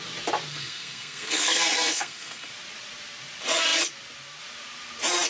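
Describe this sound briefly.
Short scraping strokes on wood, a dozen or so spread unevenly, with sharp clicks and knocks in between, as the edges of a pine bed frame are worked by hand.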